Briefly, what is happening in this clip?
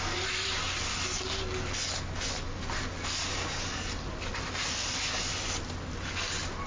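Paper towel rubbed back and forth over the painted plastic of a scale model aircraft: a faint, repeated scratchy swishing of hand strokes.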